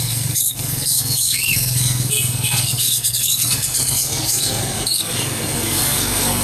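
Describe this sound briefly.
A group of young lovebirds squealing and chirping in short, high, repeated calls.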